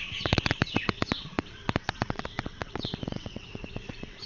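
Birds calling with short descending chirps, while a run of irregular sharp clicks, densest in the first second and a half, is the loudest sound.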